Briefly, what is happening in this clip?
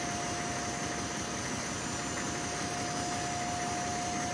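Dump truck's engine idling while its hydraulic dump bed lowers.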